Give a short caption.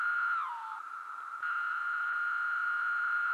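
Pharaoh cicada (Magicicada septendecim) mating call.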